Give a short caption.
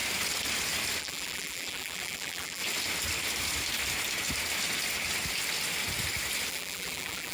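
Torrential rain falling steadily on an asphalt road and grass, a dense even hiss with a few sharper ticks of nearby drops.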